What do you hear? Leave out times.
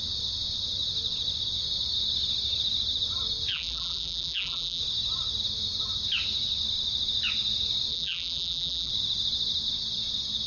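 A steady high insect drone.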